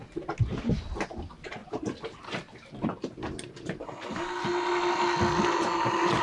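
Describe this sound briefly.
Clicks and knocks of things being handled.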